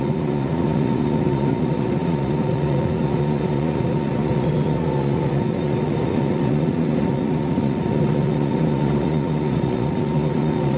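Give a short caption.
Steady cabin noise inside an Airbus A320-232 with its IAE V2500 engines running: a low rumble with two steady whine tones over it.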